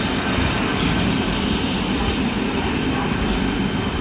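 ČD class 471 CityElefant double-deck electric train rolling past at close range: a steady rumble of wheels and running gear with a thin, steady high-pitched whine over it.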